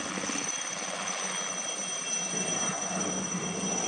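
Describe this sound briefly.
Aérospatiale SA 315B Lama helicopter's Turbomeca Artouste IIIB1 turboshaft running at flight power with a steady high-pitched whine, over the rush of the rotors as the helicopter hovers and flies.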